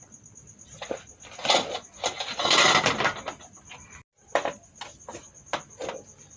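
Plastic rice paddle scooping cooked rice, scraping and tapping against an aluminium pot and a plastic colander in a run of short clicks, with the loudest clatter about two and a half seconds in. A high, steady pulsing trill sounds faintly underneath.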